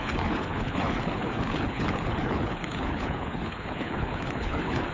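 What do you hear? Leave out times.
Tornado wind and heavy rain at ground level: a loud, steady rushing roar with rain hitting throughout and no let-up.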